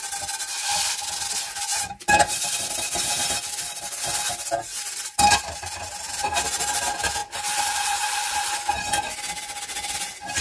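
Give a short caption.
Steel wool scourer scrubbing a rusted cast iron pan with soapy water to strip off the rust: a continuous harsh scratching with a few brief breaks.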